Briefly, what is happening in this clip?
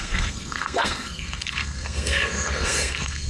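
Footsteps on dry, leaf-littered dirt: a few uneven crunching steps and scuffs.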